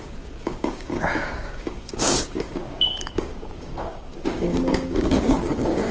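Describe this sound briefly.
Handling noise from a hard-shell scooter bag being opened and felt inside: rustling, soft knocks and scrapes.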